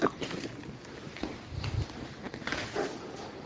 Content warning
german shepherd eating dog food